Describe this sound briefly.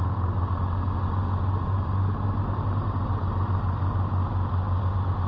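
ATV engine running steadily while riding along a gravel road, heard through a helmet-mounted GoPro with wind rushing over the microphone.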